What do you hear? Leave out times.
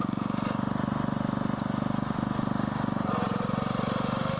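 A BCS 850 walk-behind tractor's engine driving a Berta rotary plow.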